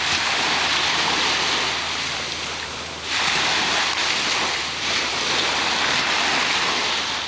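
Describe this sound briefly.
Ocean surf washing.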